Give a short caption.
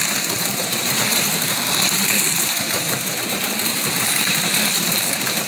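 HO scale slot cars lapping a plastic track: small electric motors whirring and rattling in the slots.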